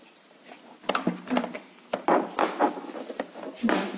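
Hard plastic clicks and knocks from working a Play-Doh ice cream maker toy and handling its plastic parts. An irregular string of sharp clicks starts about a second in, and the sharpest comes near the end.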